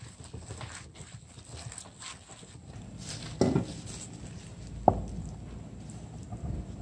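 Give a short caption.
Hands kneading a soft dough in a glass bowl: irregular soft slaps and taps.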